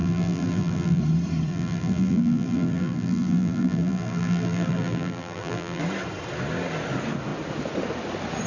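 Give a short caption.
Off-road 4x4's engine revving up and down hard as it drives through a shallow river and onto rocks, with water splashing around the wheels.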